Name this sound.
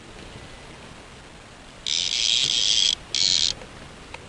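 fishing reel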